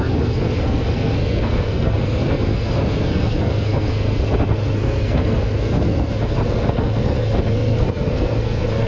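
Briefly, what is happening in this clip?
Kawasaki Ninja 500R's parallel-twin engine running steadily while the bike is ridden, over a steady rushing noise.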